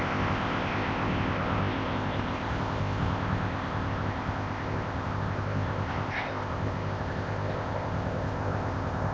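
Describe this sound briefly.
Boeing 737-800's CFM56 turbofan engines on approach and landing.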